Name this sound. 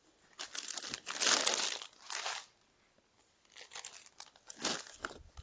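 fabric handling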